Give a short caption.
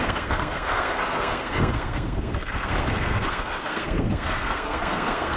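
Skis hissing and scraping over groomed snow on a downhill run.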